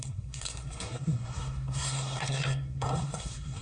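Soft crinkling and rustling of a hardcover picture book in a plastic library jacket as it is opened and its cover and pages turned, in several short bursts over a steady low hum.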